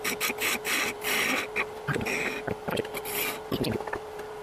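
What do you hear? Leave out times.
Spindle gouge cutting a spinning wooden mallet blank on a wood lathe: irregular scraping bursts of shavings coming off, over the lathe's steady hum.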